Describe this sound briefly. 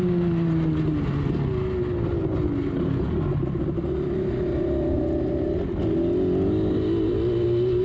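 Yamaha Banshee's 350 cc two-stroke twin launching at full throttle, heard from the rider's seat.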